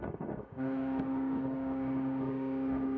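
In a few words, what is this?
ship horn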